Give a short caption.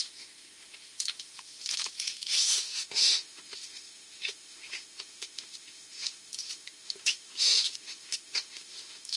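Close-up chewing and biting of a thick nori-wrapped sushi roll (ehomaki), eaten fast: irregular wet mouth clicks and crisp crackles in clusters, with quieter stretches between.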